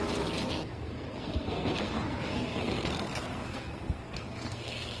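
Mountain bike riding past close by on a dirt trail, its tyres rolling over packed earth and dry leaves, with scattered clicks from the bike.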